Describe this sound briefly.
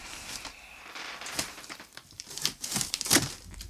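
A shipping package being opened by hand.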